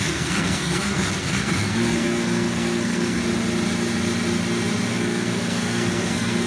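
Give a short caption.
A full line of motocross bikes revving on the starting gate, many engines blipping over each other.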